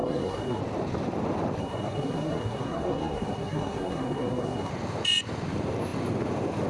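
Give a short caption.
Steady rushing noise of a vehicle driving along the road, with wind buffeting the microphone.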